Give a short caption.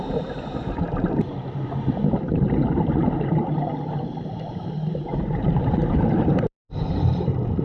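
Underwater camera audio of a scuba diver breathing through a regulator.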